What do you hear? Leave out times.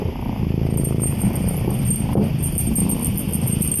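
A cat purring steadily.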